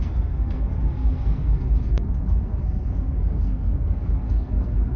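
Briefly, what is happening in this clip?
Steady low rumble of a car ferry's engines and hull heard inside the passenger cabin while under way.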